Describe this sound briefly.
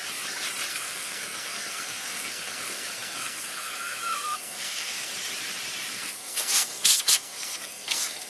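Clear plastic dustbin of a Dyson V15 cordless vacuum being handled and taken apart, giving a few scattered plastic clicks and knocks over a steady hiss.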